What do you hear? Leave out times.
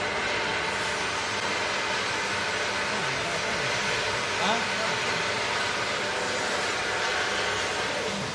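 Vacuum frying machine running.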